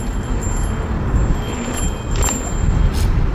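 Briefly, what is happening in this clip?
Mountain bike rolling over asphalt, filmed from the bike.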